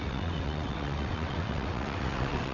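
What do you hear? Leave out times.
Steady outdoor traffic noise with a low engine hum and a few faint high chirps.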